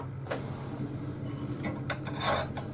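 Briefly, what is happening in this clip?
Light clicking and scraping of small metal parts handled at close range, as an Allen bolt is turned into a scroll saw's blade holder by hand.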